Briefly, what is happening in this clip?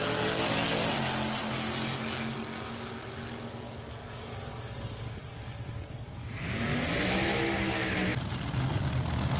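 Front-engine nostalgia dragster engines at the drag strip's starting line.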